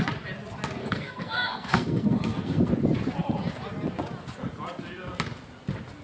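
A basketball bouncing on a paved outdoor court, several sharp bounces, among players' voices. One player gives a short call about one and a half seconds in.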